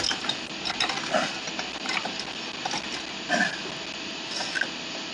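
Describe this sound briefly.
Irregular small clicks, scrapes and knocks of a metal hairpin being handled on a wooden floor and a wheelchair being moved, over a steady faint hiss.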